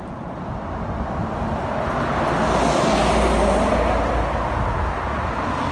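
A heavy lorry driving past on the road, its noise swelling to a peak about halfway through and then slowly fading.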